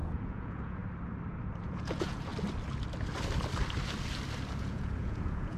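A hooked tarpon jumping and splashing at the water's surface, a burst of splashing from about two seconds in that dies away about three seconds later, over a steady low rumble.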